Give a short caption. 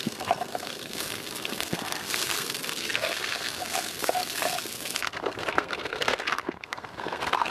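Crusted trout sizzling in a frying pan with a steady hiss.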